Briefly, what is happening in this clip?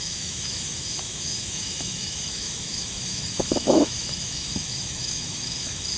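Steady chorus of insects trilling in two high, pulsing bands.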